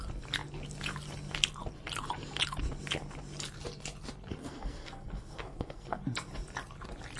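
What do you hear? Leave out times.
Close-miked eating sounds of rice and chicken curry eaten by hand: chewing and wet mouth smacks, with squishing of fingers mixing curry-soaked rice on a steel plate. Irregular sharp clicks run throughout.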